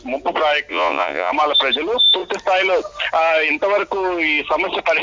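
Speech over a telephone line, thin and cut off in the highs, running without a break; a short high beep sounds twice about one and a half seconds in.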